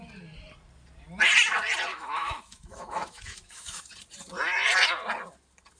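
Two domestic cats in a standoff: a drawn-out yowl at the start, then two loud, harsh screeching outbursts about three seconds apart.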